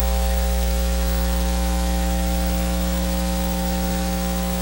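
Steady electrical mains hum with a faint hiss, slowly fading.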